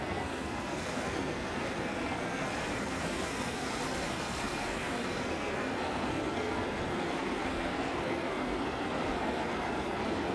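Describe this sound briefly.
A train passing close by on the rails: steady, loud noise of wheels rolling on the track.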